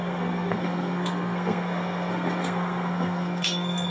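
Škoda 15TrM trolleybus standing still, its onboard electrical equipment giving a steady low hum with faint ticks about once a second. Near the end, a click and then a continuous high beep starts.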